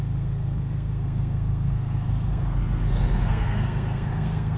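Steady low hum of a car idling in a stopped traffic queue, heard from inside the cabin. A large vehicle passes in the oncoming lane, swelling louder from about three seconds in and fading out near the end.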